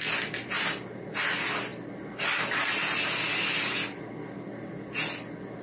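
Aerosol spray paint can hissing in a series of short spray bursts, with one longer spray of about a second and a half in the middle.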